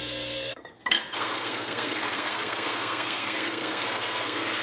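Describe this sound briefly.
Table saw running and cutting wood in a few long stretches with pauses between them.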